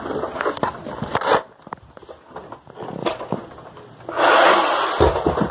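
Close handling noise of plush toys and the phone moving over carpet: scattered light clicks and rustles, with a louder rub about four seconds in that ends in a sharp thump.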